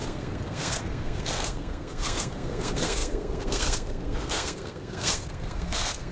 chesil cove, Portland, Dorset, UK - walking on chesil beach